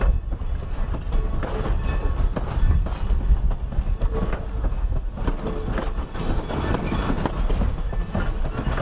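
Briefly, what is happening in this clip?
Passenger coaches of a steam-hauled train rolling slowly past close by: a steady low rumble with wheels clicking over the rail joints, and a few short wheel squeals.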